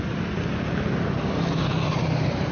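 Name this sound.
traffic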